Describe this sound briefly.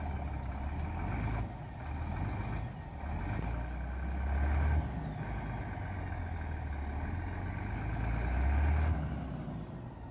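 Volvo FH 540 truck's diesel engine running under load as the loaded truck creeps slowly through mud.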